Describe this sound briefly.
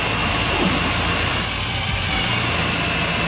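Handheld power drill running steadily, its bit boring into an aluminum repair weld.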